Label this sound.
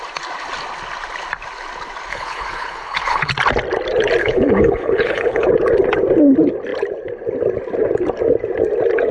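river water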